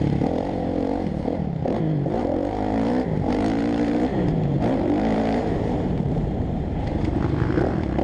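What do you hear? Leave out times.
Motocross bike engine heard from the onboard camera, revving up and dropping back again and again as the rider goes through corners and over jumps. It sounds muffled, with little above the low and middle range.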